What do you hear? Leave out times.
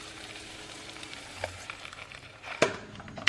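Spoon and spatula working in a stainless steel pot of drained macaroni.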